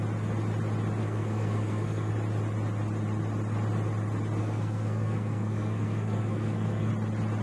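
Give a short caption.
Rice combine harvester's engine and threshing machinery running steadily as it cuts through a muddy paddy field: a continuous low drone.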